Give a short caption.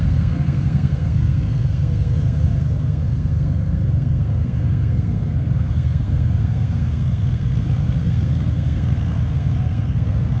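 Radial engine of a yellow agricultural aircraft running steadily on the ground, a loud, even low drone.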